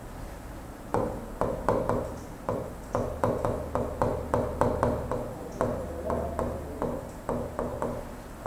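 Stylus tip tapping and sliding on the glass of an interactive display during handwriting: faint light clicks, about two or three a second, starting about a second in. A low steady hum runs underneath.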